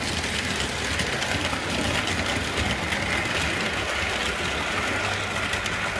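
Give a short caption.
HO-scale model trains running on a layout: a steady whirring rumble from the motors and wheels on the rails, with many small clicks.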